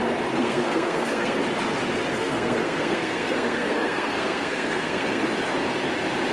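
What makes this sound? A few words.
freight train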